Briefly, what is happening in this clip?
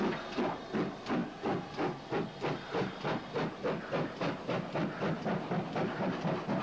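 Steam locomotive working hard up a steep bank.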